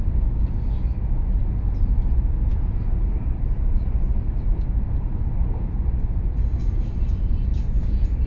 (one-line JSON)
{"title": "Yangmei City, Taoyuan County - Taiwan High Speed Rail", "date": "2014-01-30 19:15:00", "description": "Taiwan High Speed Rail, from Taoyuan Station to Hsinchu Station, Binaural recordings, Zoom H4n+ Soundman OKM II", "latitude": "24.90", "longitude": "121.08", "timezone": "Asia/Taipei"}